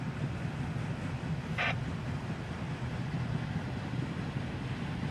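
Freight train of autorack cars rolling past steadily: an even, low rumble of steel wheels on rail, with a brief high squeak about one and a half seconds in.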